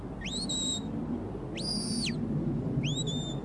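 A sheepdog handler's whistle commands to a working sheepdog: three high whistle notes about a second apart. Each sweeps up and holds, and the middle one also drops away at its end.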